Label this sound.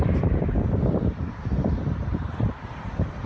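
wind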